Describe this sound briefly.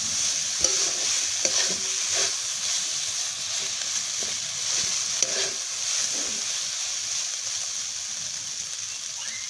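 Cold leftover rice frying in oil in a large metal kadai: a steady sizzle, with a flat metal spatula scraping and tapping against the pan as the rice is stirred.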